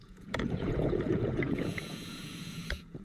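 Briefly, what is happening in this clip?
Scuba diver breathing through a regulator underwater.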